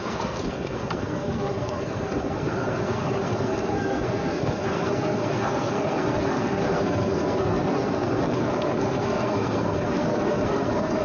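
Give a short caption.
Golf cart driving along: a steady running drone with road noise.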